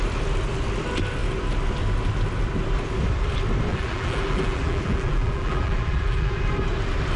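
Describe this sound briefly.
A motorcycle running steadily through city traffic, with a constant steady engine tone under road and traffic noise.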